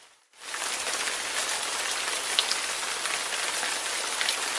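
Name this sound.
rain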